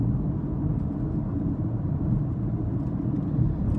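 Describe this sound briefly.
Steady engine and road noise of a moving car heard from inside the cabin, a continuous low rumble.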